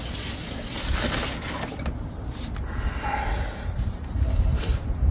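Drain rods being worked through a sewage-filled manhole: faint water sloshing and scraping over a steady low rumble, with a few short knocks.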